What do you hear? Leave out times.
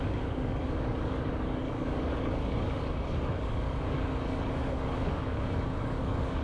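Motorcycle engine running steadily under heavy wind rumble on the microphone while riding.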